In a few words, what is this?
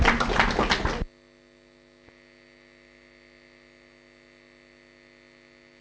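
applause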